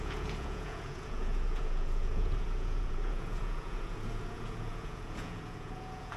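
A car's engine running as the vehicle drives slowly out of a bunker. The low rumble swells about one and a half seconds in, then fades as the car moves off. A short hiss comes near the end.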